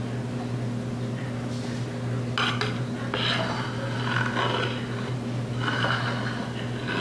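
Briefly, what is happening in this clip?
Metal spatula scraping and clicking as a marshmallow-fluff and frosting cream is spread over the top of a layer cake.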